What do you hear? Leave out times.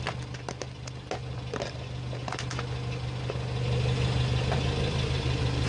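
A car engine idling, with sharp clicks of hard plastic balls and toys dropping into a plastic tub.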